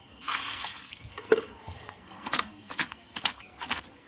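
Water sloshing and splashing as cut fish pieces are washed in a woven bamboo basket dipped and shaken in water. A short rush of water about half a second in, then a run of short splashes about two a second.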